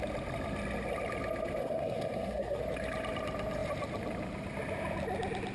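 Muffled underwater ambience in a swimming pool: a steady hum at several fixed pitches with a faint crackle, as picked up by a camera held under the water.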